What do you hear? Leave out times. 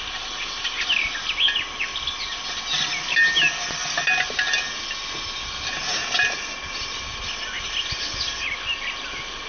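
Rustling, scraping and light clinks inside a glass jar as a common adder and a mouse move against the glass and a sheet of newspaper.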